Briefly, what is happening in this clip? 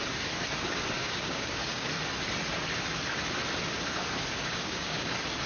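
Heavy storm rain falling steadily: a dense, even hiss of countless drops on the ground and foliage.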